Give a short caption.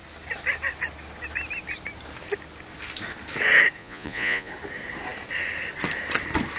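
A dog at play with a rubber ball in grass, with a series of short high squeaks and a few sharp knocks and rustles.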